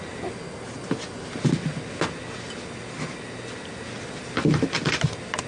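Quick light taps and knocks from play with a cat teaser on a carpeted floor: a few about one and a half seconds in, and a louder flurry around four and a half seconds in. The cat teaser toy and the cat's paws make these sounds, over a steady low room hum.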